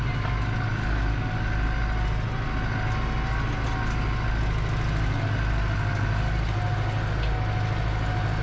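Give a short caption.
New Holland TD85 tractor's turbo diesel engine running steadily under load while pulling a disc harrow, heard inside the cab. A deep engine drone carries a steady turbo whine above it.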